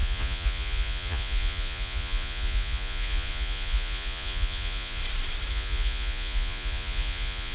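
Steady hiss of water in an indoor swimming pool, over a low rumble.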